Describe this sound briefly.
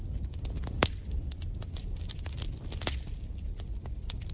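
Wood fire crackling in a fireplace: frequent sharp pops and snaps over a low, steady rumble of the flames.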